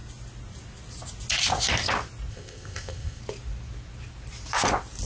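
Comic book pages being flipped: brief soft paper rustles about one and a half seconds in and again near the end, with near quiet between.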